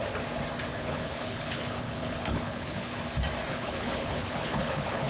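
Cooking utensils tapping and clinking on cookware, a spatula in a skillet and a whisk in a metal bowl, a few sharp clicks over a faint steady hiss. The two loudest clicks come about two and a half and three and a half seconds in.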